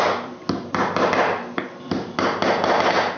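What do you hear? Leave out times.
Drill press running and boring holes in a wooden box, the motor humming steadily under the noise of the bit cutting the wood.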